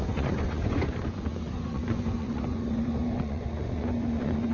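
Motorboat engine running with the boat underway, with wind on the microphone. A steady hum joins in about one and a half seconds in.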